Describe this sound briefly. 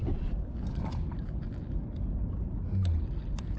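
A few small metal clicks and taps as surgical forceps work a fishing hook out of a fish's mouth, over a steady low rumble of water around a paddleboard.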